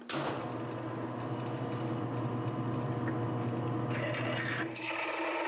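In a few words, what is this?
lathe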